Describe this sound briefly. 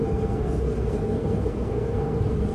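Steady running noise inside a Pendolino train travelling at speed: a low rumble of wheels on the rails with a constant hum and a thin steady tone over it.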